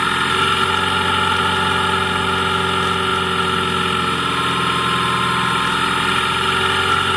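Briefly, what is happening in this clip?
Motorcycle engine running steadily while riding.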